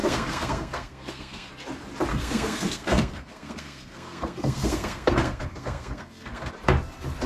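Electrical cable being pulled by hand along ceiling framing, rustling and scraping against the foil bubble insulation and wood, with a few sharp knocks.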